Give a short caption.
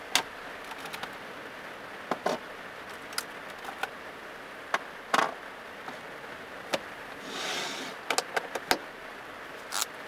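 Small objects handled on a wooden counter inside a small car: scattered clicks and taps of a plastic box and a glass candle holder being picked up and set down.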